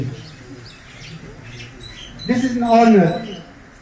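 Small birds chirping in the background, with a man's voice trailing off at the start and one drawn-out vocal sound about two and a half seconds in.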